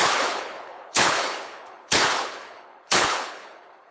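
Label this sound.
shotgun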